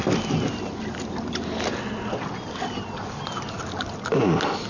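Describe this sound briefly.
Handling noises on a small fishing boat as a crappie is lifted aboard and held up.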